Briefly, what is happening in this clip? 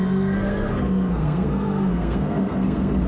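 Ford Fiesta R5 rally car's turbocharged 1.6-litre four-cylinder engine at full stage pace. Its pitch climbs and falls again and again as it accelerates through the gears and comes off the throttle for corners, with three deep drops.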